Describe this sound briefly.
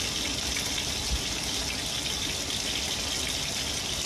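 Marinated chicken frying in a pan with a steady sizzle.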